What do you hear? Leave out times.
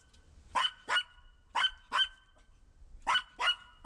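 Maltese dog barking.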